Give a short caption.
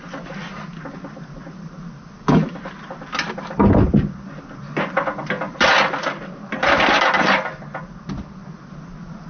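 A cordless drill runs steadily under load.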